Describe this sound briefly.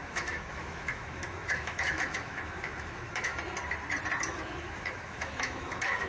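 Irregular small metal clicks and taps from a hand working the rod and nut on a sewing machine clutch motor's pedal lever, with one louder click late on.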